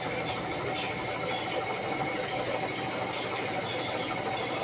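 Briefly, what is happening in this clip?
Electric coconut grater running with a steady motor hum and high whine, while grated coconut is bagged by hand, adding light plastic rustles and ticks.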